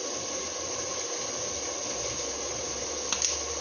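Steady kitchen hiss with a faint steady hum underneath, and a few light clicks about three and a half seconds in.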